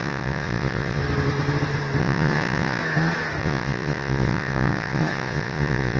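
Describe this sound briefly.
Snowmobile engine running hard, its pitch rising and falling with the throttle.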